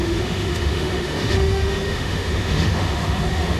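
Osaka Monorail 2000 series train running, with a steady low rumble from the rubber-tyred monorail. Over it is a motor whine that rises slightly in pitch and fades out a little past halfway.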